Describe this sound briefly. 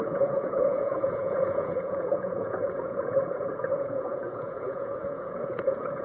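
Underwater sound recorded through a camera housing.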